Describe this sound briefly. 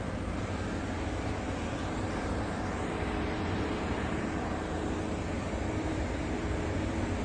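Steady city street traffic noise, with a vehicle engine running and a low hum of motors throughout.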